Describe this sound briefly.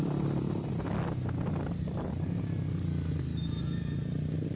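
Honda CRF250 Rally's single-cylinder four-stroke engine running under way, its revs rising and falling, with wind buffeting the bike-mounted microphone.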